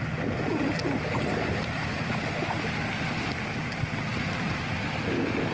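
Steady outdoor background noise, an even rushing hiss, with a few faint light clicks.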